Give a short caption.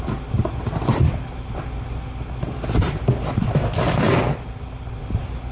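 Golden retriever tearing and chewing a cardboard box.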